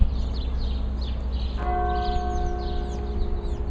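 A monastery church bell struck once almost two seconds in, ringing on with several clear overtones as it slowly fades, over a steady low rumble and short high chirps.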